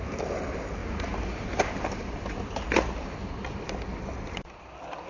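Skateboard wheels rolling on concrete with a steady rumble, broken by two sharp clacks of the board about one and a half and two and a half seconds in. The rolling cuts off suddenly about four and a half seconds in, and a few lighter clicks follow.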